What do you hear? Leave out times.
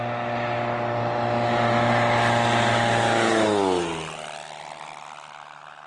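American Champion Xtreme Decathlon aerobatic plane's four-cylinder Lycoming engine and propeller making a low, fast pass.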